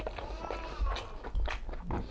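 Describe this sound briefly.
A person chewing soft braised pork humba and rice, with many short wet mouth clicks throughout.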